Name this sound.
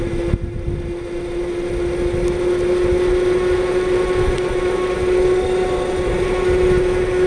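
electric motor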